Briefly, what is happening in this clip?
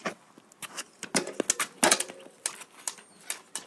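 Playing card held by a clothes peg against a bicycle wheel's spokes, flicked by each passing spoke as the wheel turns.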